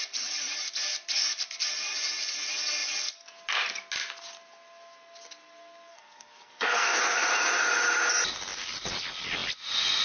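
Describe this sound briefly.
A run of workshop sounds: first a series of sharp rasping strokes.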